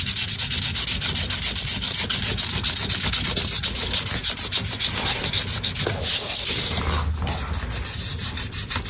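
A marker scrubbed quickly back and forth on a velvet colouring poster, a scratchy rubbing at about five or six strokes a second. It grows louder briefly about six and a half seconds in and drops away near the end.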